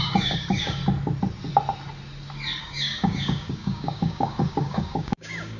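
A rolling pin working dough back and forth on a round wooden board, clicking and knocking quickly, about six clicks a second, with two short bursts of high chirps. The clicking cuts off abruptly a little before the end.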